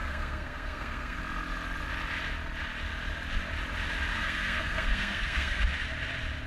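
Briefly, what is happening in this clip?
ATV engine running steadily as the quad rides a rough dirt trail, under a heavy low rumble, with short rattles and scrapes from bumps along the way.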